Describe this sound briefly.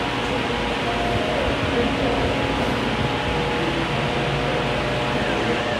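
Electric hair clipper running steadily while cutting long hair, heard as an even buzz and hiss.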